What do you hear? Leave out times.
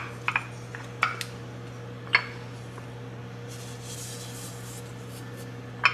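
Scattered light clinks and knocks of kitchenware, ceramic salt and pepper canisters and a stainless steel mixing bowl, about eight in all, over a steady low hum.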